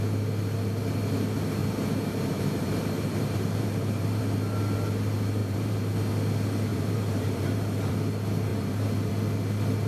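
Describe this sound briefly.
Cabin drone of a Jetstream 31's Garrett TPE331 turboprop engines and propellers in cruise, heard from inside the cabin: a steady, unchanging drone with a strong low hum.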